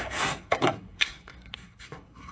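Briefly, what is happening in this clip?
Handsaw cutting into a hardwood axe handle held in a vise, in rhythmic back-and-forth strokes with short pauses.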